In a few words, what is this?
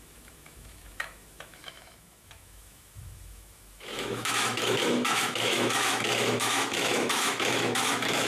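saw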